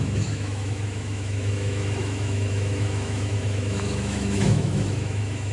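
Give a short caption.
Semi-automatic hydraulic single-die paper plate machine running: a steady low hum from its hydraulic pump motor.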